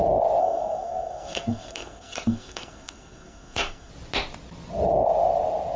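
Sharp clicks and taps from a folding phone's hinge and frame as it is handled and folded, about eight in all, the loudest two near the middle. Two soft whooshes come just before and just after them.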